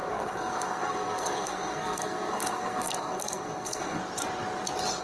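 Chicken frying in hot oil in a karahi: a steady sizzle. From about a second in, irregular sharp clicks and crackles come through.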